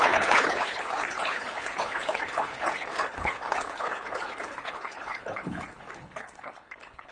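Audience applauding, loudest at the start and fading away gradually until it dies out near the end.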